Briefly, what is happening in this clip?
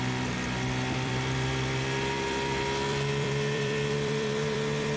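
1980 Sea King (Chrysler) 15 hp two-cylinder two-stroke outboard running under way.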